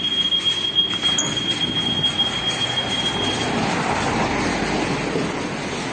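A steady high-pitched tone lasts nearly four seconds over street noise. A passing minibus then swells the traffic noise, which eases off near the end.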